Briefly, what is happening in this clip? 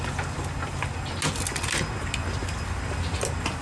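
A steady low rumble with a few sharp clicks.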